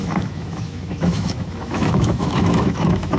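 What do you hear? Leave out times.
A canoe being lifted off the grass and swung up overhead.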